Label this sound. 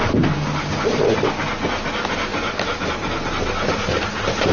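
dog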